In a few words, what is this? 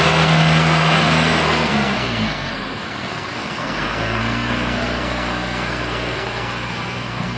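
backhoe loader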